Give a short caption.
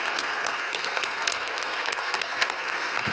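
Members of a legislative chamber applauding: a steady round of clapping from a group, with single sharp claps standing out.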